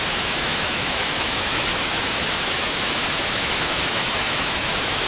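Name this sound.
static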